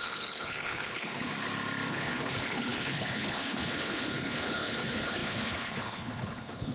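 Corded DeWalt drill running at speed, turning a eucalyptus stick through a dowel-making cutter on a first rough pass at the 16 mm hole. It gives a steady whine that starts abruptly and winds down with falling pitch near the end.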